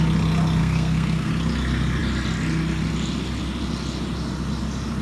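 Steady low background hum with a faint hiss, with no distinct events.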